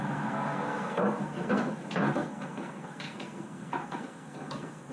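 Steel socket and breaker bar clanking on a rusted 17 mm brake caliper carrier bolt while he works it loose: a series of irregular metallic knocks, the loudest about two seconds in.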